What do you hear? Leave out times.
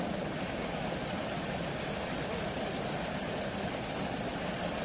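Diesel railcar heard from a distance, its engine a steady drone with no change in level.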